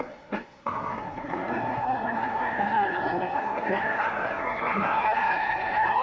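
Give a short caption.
Street parade sound on an old film soundtrack: crowd voices shouting over long held notes.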